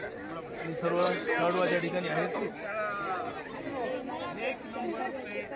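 Several people talking at once: the chatter of a gathered crowd, with a low steady tone held for about a second partway through.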